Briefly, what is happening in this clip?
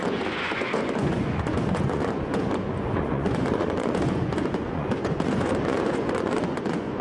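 Aerial fireworks display by Pirotecnia Europla going off without a break: dense, loud crackling and banging of shells and firecrackers.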